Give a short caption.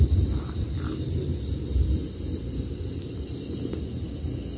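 Crickets trilling faintly at night in short, high-pitched pulsed runs over a low rumble.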